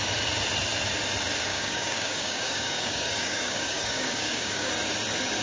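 A steady hiss that starts suddenly and holds level throughout.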